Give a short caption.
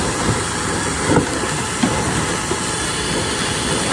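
A power drill spins a flexible dryer-vent cleaning rod and brush in the duct, giving a steady mechanical whir.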